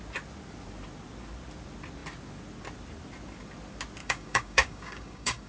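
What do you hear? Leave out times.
Metal tweezers clicking and tapping against a plastic model kit part and the metal tubing being pushed into it.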